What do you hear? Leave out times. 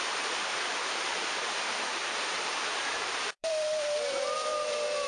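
Steady, loud rush of a mountain stream cascading over rocks and a waterfall.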